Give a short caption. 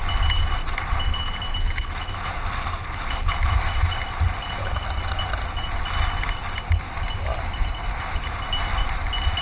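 Mountain bike rolling over a bumpy dirt singletrack, heard from a rider-mounted camera: steady rattling and clattering of the bike, with an uneven low rumble.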